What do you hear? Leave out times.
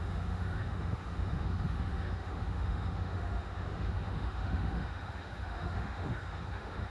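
Truck-mounted mobile crane's diesel engine running steadily under load while it hoists a commercial HVAC unit.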